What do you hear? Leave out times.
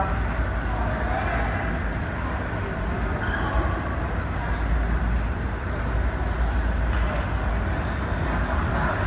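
Indoor velodrome hall ambience.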